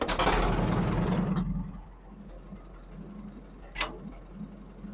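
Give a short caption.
Case D tractor's four-cylinder engine.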